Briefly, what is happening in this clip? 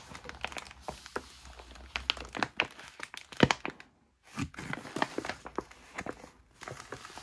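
Plastic MRE meal bag crinkling and crackling as it is picked up and handled.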